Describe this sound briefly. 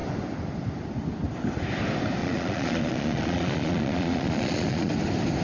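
Sea waves breaking and washing up on a beach.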